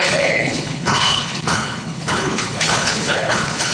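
Indistinct voices talking, with a few soft knocks over a low background hum.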